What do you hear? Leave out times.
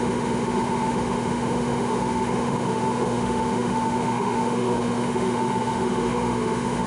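Ankarsrum stand mixer motor running steadily under a heavy load, turning the bowl as the roller and scraper knead a quadruple batch of bread dough: an even hum that holds one pitch.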